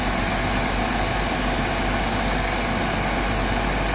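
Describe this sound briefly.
Diesel engine of a MAN truck-mounted Schwing Stetter concrete boom pump running steadily, powering the pump during its function tests.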